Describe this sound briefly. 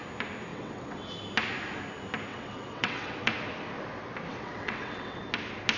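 Chalk tapping and scratching on a chalkboard as small dots and short strokes are drawn.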